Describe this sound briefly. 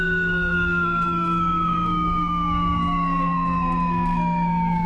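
Simulated VVVF inverter and traction-motor sound of an electric train slowing toward a stop, played by a smartphone simulator app set to synchronous 60-pulse mode.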